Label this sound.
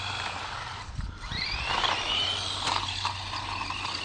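RC car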